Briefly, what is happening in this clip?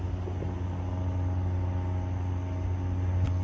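A steady low hum of running machinery, holding several fixed tones.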